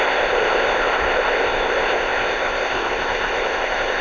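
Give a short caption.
Steady rush of running water, like a nearby forest stream. A few small clicks and knocks from the camera being handled break in.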